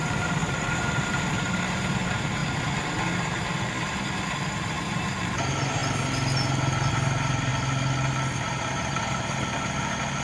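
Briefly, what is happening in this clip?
Electric-motor-driven abrasive disc grinding the teeth of a handsaw, one tooth at a time.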